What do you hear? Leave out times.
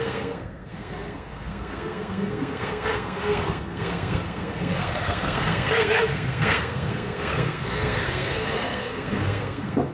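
Electric radio-controlled drift cars running on a carpet track: motor whine rising and falling as they accelerate and slow, over the hiss of tyres sliding on the carpet, with a couple of sharp knocks.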